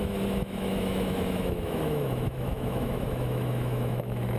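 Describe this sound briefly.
Exhaust of a Mazda MX-5 2.0 with its four-cylinder engine, heard at the tailpipe while driving.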